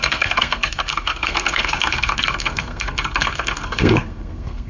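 Rapid clattering of keys on an onn RGB mechanical gaming keyboard, many keys struck in quick succession, stopping about four seconds in.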